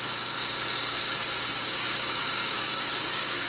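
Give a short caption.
Biolase Waterlase Er,Cr:YSGG dental laser working inside a tooth during root canal treatment: a steady, high hiss from its water-and-air spray.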